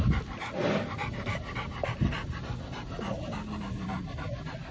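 Dogs panting with quick, steady breaths, worn from pulling in a long tug of war. A low thump near the start and another about two seconds in.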